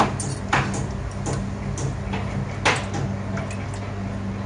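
Hot ghee crackling in a few sharp, irregular pops around the edge of rice-and-lentil pitha batter just poured into a greased kadhai on a low flame, over a steady low hum.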